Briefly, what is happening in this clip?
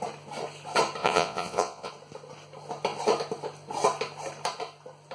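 A puppy eating from a stainless steel bowl, with irregular clinks and rattles as it knocks the metal bowl, some in quick clusters.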